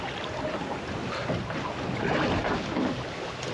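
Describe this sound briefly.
Choppy sea water lapping and slapping against the hull of a small boat, with wind on the microphone. A few short knocks and splashes stand out.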